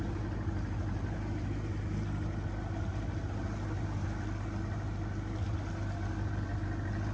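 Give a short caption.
Boat motor running steadily at an even speed: a constant low hum that holds level with no revving or pauses.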